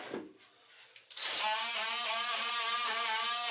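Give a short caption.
A hand brush and scraping on the window sill make irregular rubbing strokes.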